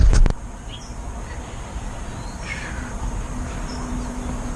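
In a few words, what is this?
paper towel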